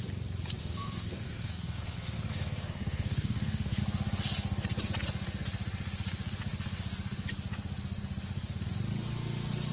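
A low, rapidly pulsing rumble under a steady high-pitched insect drone, with a few faint clicks.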